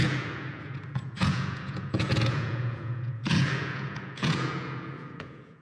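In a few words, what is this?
cordless driver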